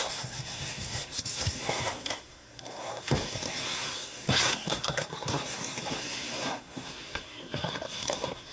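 Scattered clicks and knocks from the latched case of a vacuum tube tester being opened and its lid lifted. The loudest knock comes about halfway through.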